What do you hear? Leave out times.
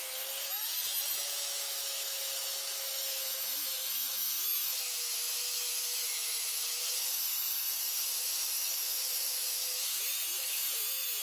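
Electric angle grinder running with its wheel against the steel hammer head, cleaning off rust.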